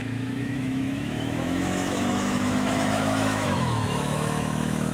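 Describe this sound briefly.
Quad bike (ATV) engines running and revving as they drive over a sand track.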